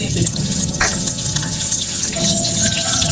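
Sliced shallots, curry leaves and dried red chillies sizzling in hot coconut oil in a non-stick kadai, with a spatula stirring and scraping through them in scattered clicks. This is the tempering (thalippu) being fried for a curry.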